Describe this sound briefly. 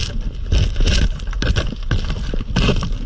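Underwater clicking and scraping as a diver works sea urchins off the rocks with a metal hook and into a mesh net.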